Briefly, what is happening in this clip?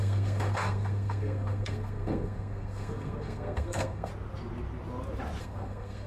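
Scattered sharp metal clicks and clinks from stainless steel tongs and a metal tray being handled.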